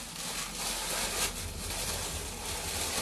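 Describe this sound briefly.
Thin plastic bag of rice rustling and crinkling as it is handled and opened.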